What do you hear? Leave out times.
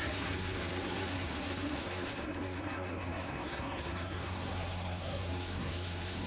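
Norfolk Southern diesel locomotives approach and pass with a freight train, their engine drone building.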